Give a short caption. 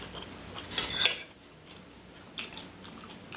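Mukbang eating sounds: a metal fork clicking and scraping against a bowl of fried noodles and macaroni at irregular moments, with chewing in between.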